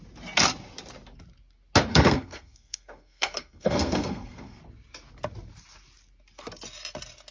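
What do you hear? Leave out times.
Heavy card and paper being handled at a desk: scattered taps and knocks.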